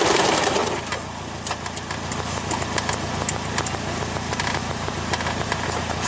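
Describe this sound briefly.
Open Seven-style sports car driving at a steady pace, its engine and road noise running together.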